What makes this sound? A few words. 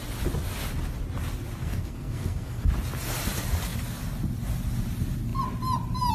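puppy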